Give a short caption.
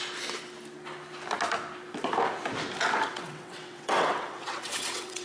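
Parts and plastic blister packaging being handled and set down on a table saw's top: a string of sharp clacks and rustles.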